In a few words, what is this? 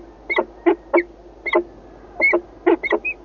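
falcon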